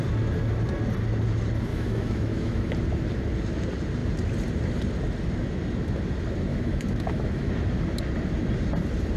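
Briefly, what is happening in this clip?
Boat motor running steadily with a low hum, under a wash of wind and water noise.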